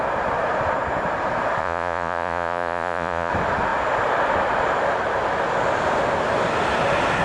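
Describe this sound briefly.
Container freight train running on the line.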